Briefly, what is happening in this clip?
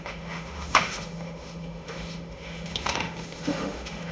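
Cardboard box being opened and its contents handled: scattered light scrapes and taps of the cardboard lid and a paper packet.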